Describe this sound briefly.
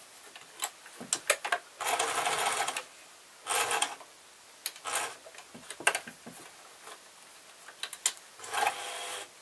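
Electric domestic sewing machine stitching in three short bursts.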